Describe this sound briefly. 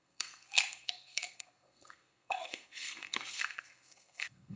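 Plastic vitamin bottles being handled: caps clicking and tablets rattling as they are tipped out into a palm, alongside a wooden pill case. The sounds come in short, separate bursts of clicks and rattles with pauses between them.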